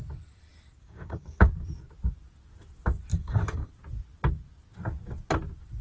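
Chef's knife cutting through a partly frozen block of smoked tofu, each cut ending in a sharp knock of the blade on a plastic cutting board: about nine irregular knocks, roughly one or two a second.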